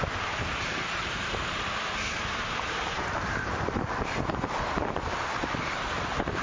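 Wind rushing over a helmet-mounted camera's microphone on a moving bicycle, with low road and traffic rumble beneath it and a few faint clicks.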